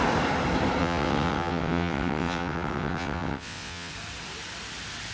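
Steady rumble of vehicle traffic with a low engine hum, cutting off suddenly about three seconds in to a quieter steady hiss.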